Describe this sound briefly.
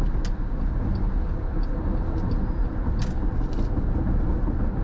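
Steady road and tyre noise with engine hum heard inside a car's cabin while cruising on the freeway.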